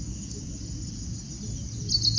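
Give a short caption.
Insects trilling steadily in a high pulsed buzz, with birds chirping now and then.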